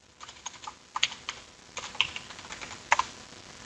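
Typing on a computer keyboard: an irregular run of light key clicks, starting about half a second in.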